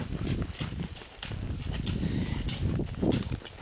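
Horses walking along a wet, muddy trail, heard from the saddle: a steady run of hoofbeats over a low rumble.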